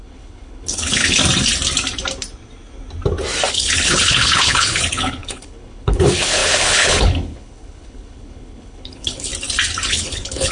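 Kitchen tap water running and splashing in a stainless-steel sink as glutinous rice is rinsed in a bowl: water runs into the bowl and the cloudy rinse water is poured off. The splashing comes in four spells of a second or two each, with quieter gaps between.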